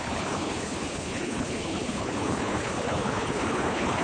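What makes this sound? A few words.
waterfall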